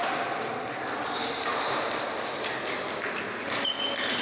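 Badminton rackets striking a shuttlecock during a rally: three sharp hits about a second and a half to two seconds apart, echoing in a large sports hall.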